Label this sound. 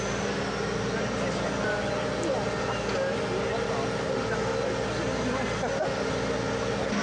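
excavator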